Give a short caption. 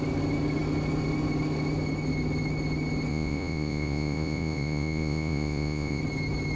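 Stadium Super Truck's engine running hard, heard from inside the cab.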